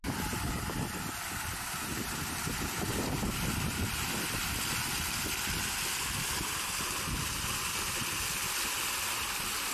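Garden fountain jets and a stone water wall splashing steadily into a tiled basin, with wind gusting on the microphone as an uneven low rumble.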